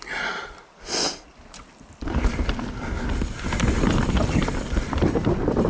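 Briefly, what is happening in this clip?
Knolly mountain bike riding down dirt-and-rock singletrack: a steady rush of tyre noise and rattling from the bike, with wind on the camera microphone.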